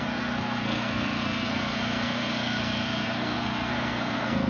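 Small portable gasoline engine running fast and steady to spin a blender making mango fruit water. It surges in pitch near the end as the throttle is let off.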